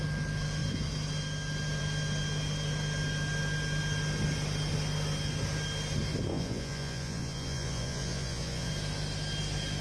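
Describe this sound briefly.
Fire engine's engine running steadily to drive its pump, a continuous drone with a low hum and a thin, steady high whine.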